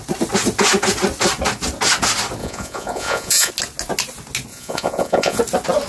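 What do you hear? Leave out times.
Game-fowl chickens clucking in short, repeated calls.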